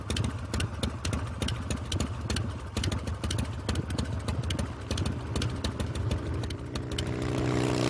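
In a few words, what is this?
motorcycle engine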